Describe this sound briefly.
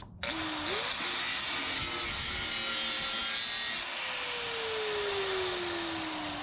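Angle grinder with a cut-off wheel cutting through a CD009 transmission's bell housing in three runs, each a loud gritty hiss of the wheel in metal. After each run the motor winds down with a slowly falling whine.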